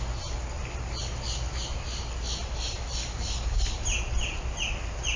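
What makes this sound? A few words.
animal chirps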